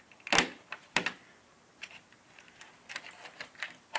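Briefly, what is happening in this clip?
Irregular clicks, taps and scrapes of a metal multi-tool's tip and fingers pushing thermostat wires into the wall box around a plastic base plate.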